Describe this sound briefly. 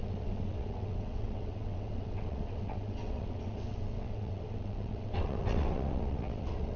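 Ship-to-shore gantry crane's electric drives heard from the operator's cab: a steady low hum.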